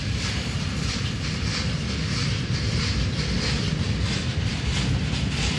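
Norfolk Southern double-stack intermodal freight cars rolling past close by: a steady, loud rumble with repeated clicking from the wheels on the rails.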